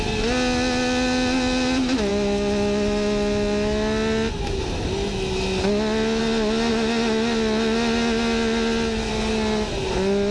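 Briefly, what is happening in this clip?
Yamaha YXZ1000R race UTV's three-cylinder engine under hard acceleration, heard from inside the cab. The revs climb on the straights and drop sharply many times, at gear shifts and when lifting for corners, over a steady rumble of tyres on dirt.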